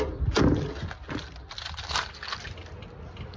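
A crab being cleaned by hand: one sharp, loud crack about half a second in as the top shell is pulled off the body, then a few fainter cracks and clicks as the body is broken apart.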